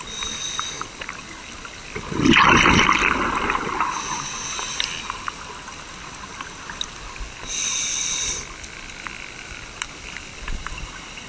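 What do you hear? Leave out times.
Scuba diver breathing through a regulator underwater.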